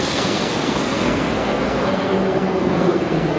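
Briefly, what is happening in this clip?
Metro train moving slowly along a station platform.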